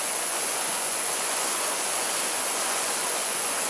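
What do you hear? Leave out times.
Fast-flowing river water rushing over a shallow bed, a steady noise.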